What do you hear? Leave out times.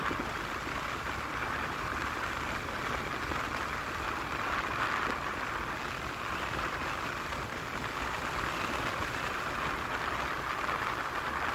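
Wind and road noise from a vehicle travelling along a highway.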